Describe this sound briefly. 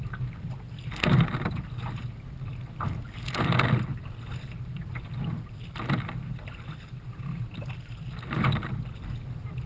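Choppy water splashing and slapping against the bow of a Nelo racing kayak as it is paddled along.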